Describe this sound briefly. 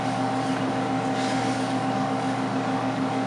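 Steady machine hum with several constant tones, like a running fan or appliance in a small room. A few faint rustles of a microfibre cloth wiping and handling a phone screen come and go over it.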